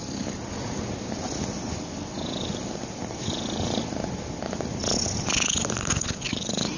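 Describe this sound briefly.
Abyssinian kitten purring steadily close to the microphone.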